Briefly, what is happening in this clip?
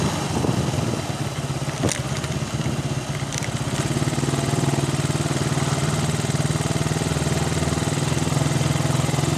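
Suzuki Raider motorcycle's engine running while under way, a steady low engine note with wind rush over the microphone.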